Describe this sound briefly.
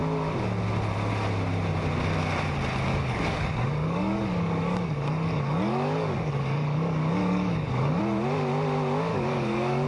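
Dirt-track race car engine at racing speed, picked up from the car's roof: it winds up along the straights and drops back going into the turns, several times over, over steady wind and tyre noise.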